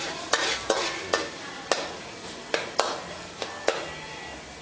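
Metal wok spatula stirring and scraping chopped garlic in hot oil in a stainless steel wok: about nine sharp clinks of the spatula on the pan over a light sizzle.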